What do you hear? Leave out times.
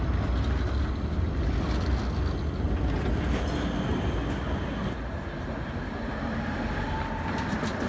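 City trams running past on street track.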